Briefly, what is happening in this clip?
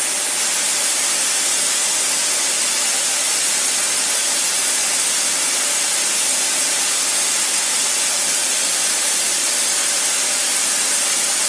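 CNC milling of a tough-pitch copper electrode with a two-flute DLC-coated carbide ball end mill (OSG AE-LNBD-N R1) spinning at 16,800 rpm, semi-finishing by contouring. The sound is an even, high hiss with faint steady tones beneath it.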